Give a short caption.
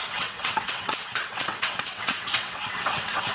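Rapid, repeated hammer blows on red-hot steel over an anvil, forging a trowel blade, with a steady machine hum running underneath.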